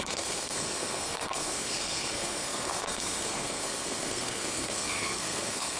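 Spotted hyenas and vultures at a carcass: three sharp cracks in the first three seconds, and a faint, short, high squeaky call about five seconds in, over a steady hiss.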